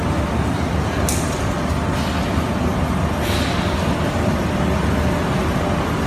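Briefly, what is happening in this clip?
Steady low rumble of factory background noise.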